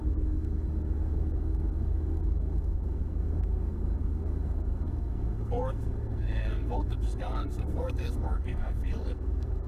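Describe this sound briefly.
Inside the cab of a 1991 Ford Explorer under way: a steady heavy rumble from the engine and road.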